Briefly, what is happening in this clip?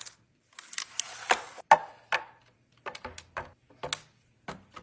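Packaged snacks and apples being set one by one into a clear plastic organizer bin: a run of irregular taps and clicks of items knocking against the plastic.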